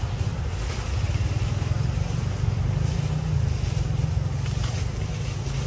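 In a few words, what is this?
rumble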